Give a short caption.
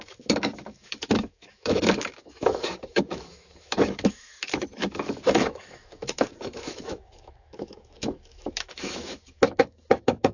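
Hand tools dismantling a wooden pallet: a steel claw hammer and prying tool knocking and levering the nailed deck boards off the blocks, giving many irregular knocks and metallic clinks.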